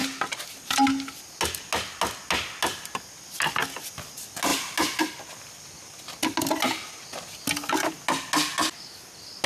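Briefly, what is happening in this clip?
A hatchet striking bamboo poles: bursts of quick, sharp knocks with short pauses between them, some knocks ringing hollow.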